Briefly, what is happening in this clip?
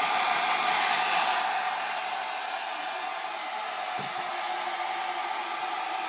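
Blow dryer running steadily: a motor whine over rushing air, swelling louder now and then.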